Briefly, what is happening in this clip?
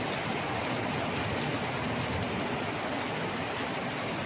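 Heavy thunderstorm downpour.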